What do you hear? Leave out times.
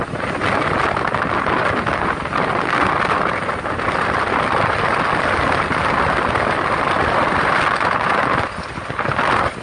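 Wind buffeting the microphone at the open window of a moving vehicle, with the vehicle's road noise underneath.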